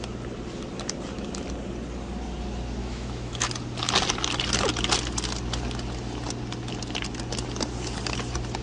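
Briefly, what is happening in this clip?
Plastic fish-shipping bags crinkling and crackling as they are handled.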